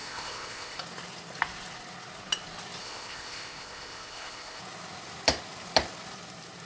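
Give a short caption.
Chicken pieces sizzling in oil in an aluminium pressure cooker while being stirred with a wooden spatula.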